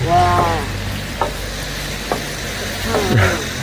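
Steady outdoor hiss with a short voiced sound from a person near the start and another about three seconds in, and two faint ticks in between.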